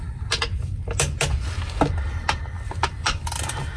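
Hand ratchet clicking in short uneven strokes, about ten sharp clicks, while the oil-pan bolts of a ZF 6-speed automatic transmission are tightened.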